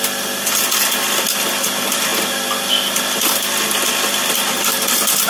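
A steady machine hum runs throughout, with irregular clicks and light knocks as a scooter on its centre stand is handled and rocked.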